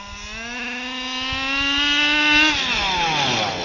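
Zenoah G320 32cc two-stroke engine of a KM Baja 1/5-scale RC buggy, running through a silenced side pipe, revving up with its pitch climbing steadily for nearly three seconds. Near the end its pitch and loudness drop off sharply.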